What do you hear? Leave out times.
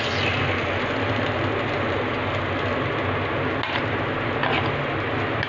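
Batter-coated potato balls sizzling steadily in a greased appam maker over a low gas flame.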